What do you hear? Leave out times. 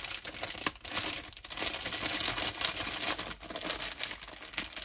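Small plastic bags of craft crystals crinkling and crackling as they are handled.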